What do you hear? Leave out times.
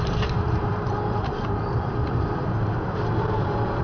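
Steady low road and engine rumble heard inside a car cruising at highway speed.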